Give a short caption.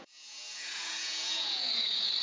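Steel tubing knocking and clanking as it is handled.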